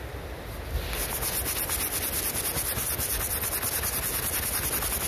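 Brass wire brush scrubbing a dug copper one-kopek coin held in gloved fingers: rapid, even back-and-forth scratching strokes, several a second, starting about half a second in. The brushing clears soil off the coin so its date can be read.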